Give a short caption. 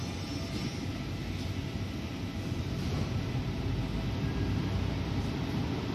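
Rubber-tyred metro train (MPL 75 stock) pulling into the station and slowing to a stop.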